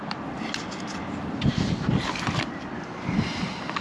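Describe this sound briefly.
Strips of paper-backed butyl tape being laid and pressed around a plastic RV water-fill plate: irregular crackling, scraping and clicking handling noises.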